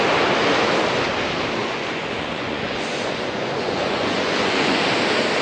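Steady sound of surf breaking and washing up the sand, with wind blowing across the microphone.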